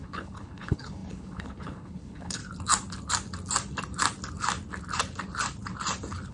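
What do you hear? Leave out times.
Close-miked mouth sounds of eating spicy pork pata adobo by hand: chewing and biting.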